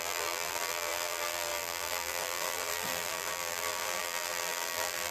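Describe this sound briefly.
Steady, loud power-tool noise of steel being worked in a metal workshop.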